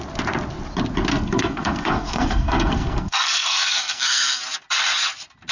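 Clicks and knocks as the roof-vent frame is handled over the cut-out. From about three seconds in, a cordless reciprocating saw cuts the metal roof in short stop-start bursts, trimming the vent opening.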